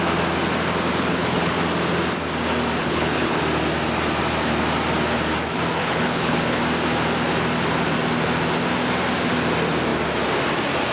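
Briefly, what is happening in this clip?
Cockpit noise of a Mudry CAP 10B aerobatic plane in flight: the four-cylinder Lycoming engine and propeller running loud and steady under a rush of air. The engine note shifts a little in pitch a few times as power changes through the manoeuvres.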